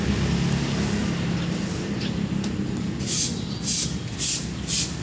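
A steady, low engine-like hum. A little past halfway, short hissing strokes begin, repeating about twice a second.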